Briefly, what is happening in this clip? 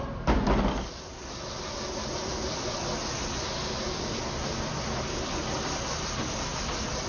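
Commercial pre-rinse sprayer hissing as its water jet hits a plastic cutting board.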